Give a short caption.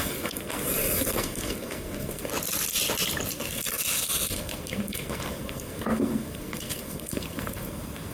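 Close-up chewing and crunching of crisp spiral-cut potato chips.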